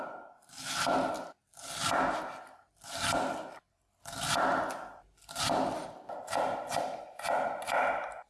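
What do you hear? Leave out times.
Chef's knife cutting raw potato on a wooden cutting board, dicing stacked slices into small cubes.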